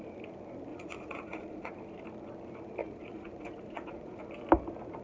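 Close-up eating sounds: chewing crab meat, with scattered small clicks of crab-leg shell being handled and a sharper click about four and a half seconds in.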